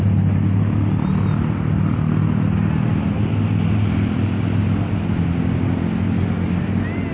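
Steady low engine drone under outdoor noise, with a few faint bird chirps.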